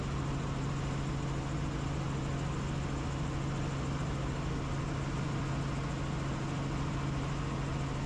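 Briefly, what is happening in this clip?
Helicopter in flight: a loud, steady drone with a strong low hum over a broad rushing noise, unchanging throughout.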